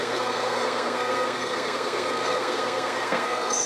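Bridgeport milling machine running in back gear, in reverse, at slow spindle speed: a steady motor hum with gear whine while the drill turns free, not yet cutting.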